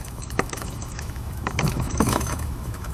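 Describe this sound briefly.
Metal chain fish stringer clinking and rattling while it is handled, in a few scattered clicks over a low steady rumble.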